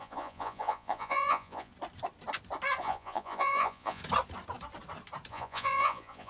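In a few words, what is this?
chicken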